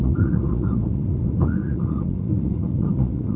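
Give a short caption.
Running sound inside a State Railway of Thailand sleeper express car: a steady low rumble of wheels on track with scattered knocks.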